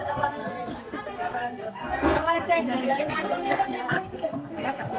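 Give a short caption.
Several people chattering at once, their voices overlapping with no single speaker standing out.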